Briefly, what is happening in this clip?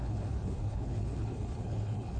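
Steady low rumble of a car driving, engine and tyre road noise heard from inside the cabin.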